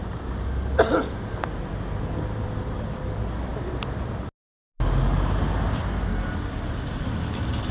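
Steady low rumble of road traffic, with one brief, loud sound about half a second in. The sound cuts out for half a second midway and comes back louder.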